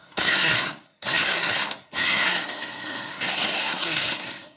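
Preethi Zodiac mixer grinder running in four short bursts of about a second each with brief gaps, grinding the chutney ingredients (coriander, mint, curry leaves, sautéed chillies, onion, tomato and tamarind) to a paste.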